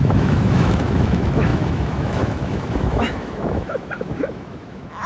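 Wind buffeting the microphone and a sled hissing over snow during a ride downhill, the rush fading about three and a half seconds in as the sled slows. A loud, high-pitched shriek comes near the end.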